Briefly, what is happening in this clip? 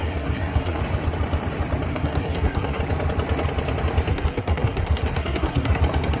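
An engine running steadily, a low even drone with a fast regular pulse.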